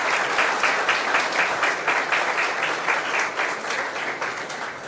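Audience applauding, a dense patter of many hands clapping that slowly dies down over the last couple of seconds.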